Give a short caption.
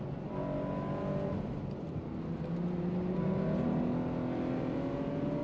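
Subaru BRZ's tuned flat-four engine, with a catless exhaust and unequal-length header, heard from inside the cabin while running hard at high revs on track.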